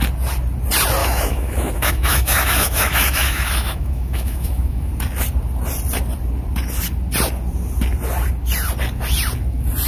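Handling noise on a phone's microphone: clothing rubbing and scraping against it. A dense rustle starts about half a second in and lasts some three seconds, with scattered scuffs and clicks throughout and a steady low rumble underneath.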